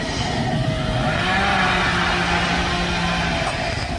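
A motor vehicle's engine or motor hum, rising in pitch about a second in and then holding steady, over outdoor background noise.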